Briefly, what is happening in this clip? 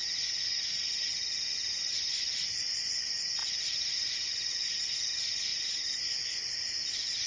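A steady, high-pitched chorus of chirping insects, crickets by their sound, running on without a break.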